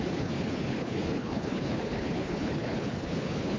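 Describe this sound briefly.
River water pouring over a stone weir: a steady, unbroken rushing of falling and churning water.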